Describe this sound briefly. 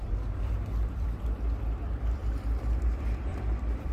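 Steady low engine rumble.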